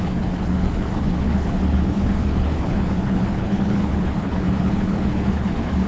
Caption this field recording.
Enregistrement en roulant dans la galerie du tunnel du Chat destinée aux cyclistes et piétons, un léger faux plat montant suivi d'un faux plat descendant, vent dans le dos. Un endroit dont on apprécie la fraîcheur en cette période de chaleur. Bruit de fond de la ventilation .